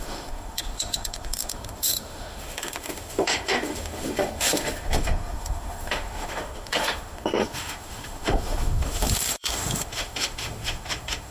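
Socket ratchet clicking and sockets and tools clinking in short, irregular bursts as bolts and nuts are undone on an old car's front valance, with a low rumble underneath.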